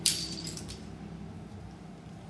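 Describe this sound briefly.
Metal hand tools clinking against metal.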